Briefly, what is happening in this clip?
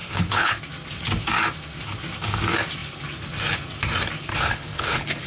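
Kitchen knife chopping an onion on a bamboo cutting board.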